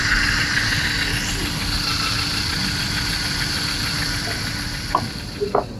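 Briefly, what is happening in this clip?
LEGO Technic car's electric motors and gearing whining steadily as its rubber tyres drive over a corrugated cardboard ramp.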